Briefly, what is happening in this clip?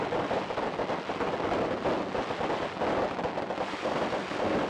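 A long string of firecrackers going off in one dense, unbroken crackle, loud and steady throughout.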